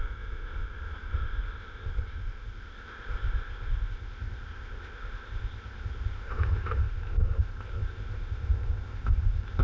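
Wind buffeting the microphone, giving an uneven low rumble over a steady faint hiss. A single sharp knock comes near the end.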